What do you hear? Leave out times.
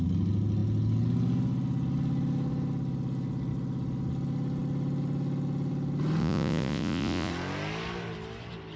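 Drag-race car engines: a V8 revving up and down.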